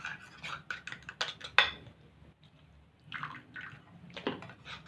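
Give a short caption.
Metal spoon stirring white glue slime mixture in a ceramic bowl, scraping and clicking rapidly against the bowl. It goes in four long bouts with short pauses between them.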